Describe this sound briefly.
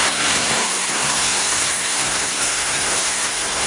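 Lionel post-war O-gauge steam locomotives and tinplate passenger cars running on toy track: a steady rolling train noise.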